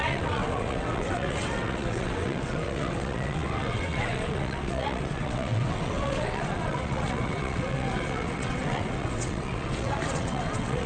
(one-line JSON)
{"title": "LegoLand, Denmark, at Lego shop", "date": "2022-04-03 16:00:00", "description": "atanding at the entrance to Lego shop in Legoland. Sennheiser Ambeo smart headset.", "latitude": "55.73", "longitude": "9.13", "altitude": "65", "timezone": "Europe/Copenhagen"}